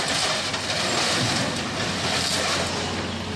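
Excavator engine running steadily while scrap iron clatters and scrapes against the steel bin under the lifting magnet, loudest about a second in.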